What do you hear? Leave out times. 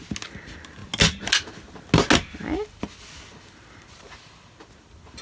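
Arrow TT21 manual staple gun driving staples through fabric into a wooden board: a few separate sharp shots.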